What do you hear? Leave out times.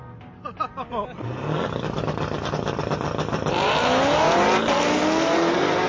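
Twin-turbo Chevrolet Camaro ZL1 V8 on a drag strip. It revs briefly.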